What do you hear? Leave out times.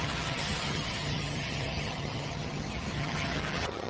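Sea waves breaking and washing up a beach, a steady rushing surf that swells and ebbs.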